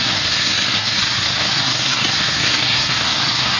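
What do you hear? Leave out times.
John Deere garden tractor engine running under load while climbing dirt piles, its pitch rising and falling several times as the throttle and load change.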